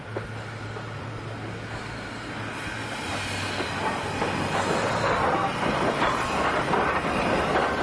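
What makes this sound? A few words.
steam train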